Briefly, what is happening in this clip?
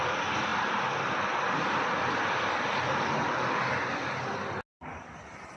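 Traffic on a multi-lane highway heard from a high balcony.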